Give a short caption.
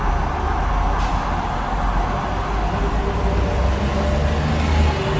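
Street traffic noise.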